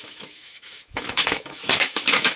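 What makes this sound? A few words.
paper pages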